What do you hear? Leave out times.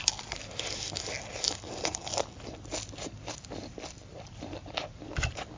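A person chewing and biting into a crisp raw green vegetable, with many small, irregular crunches.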